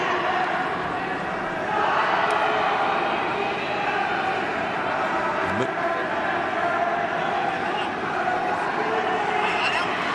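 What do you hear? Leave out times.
Ringside sound of an amateur boxing bout: voices calling out in the hall, with occasional thuds of gloved punches and footwork on the canvas.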